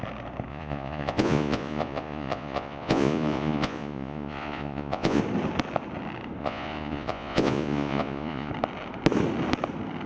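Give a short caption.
Hallmark Fireworks 'Halcyon Days' firework barrage firing.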